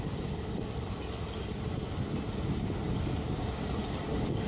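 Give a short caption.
Passenger train carriage pulling away and picking up speed, heard through an open window: wheel-on-rail running noise growing steadily louder.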